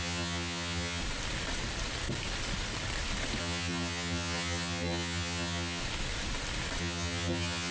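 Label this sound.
hiss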